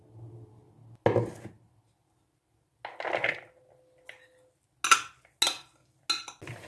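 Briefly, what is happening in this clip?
Glass mixing bowl knocking and clinking as meatball mixture is tipped out of it into a plastic bowl: a knock, a scrape.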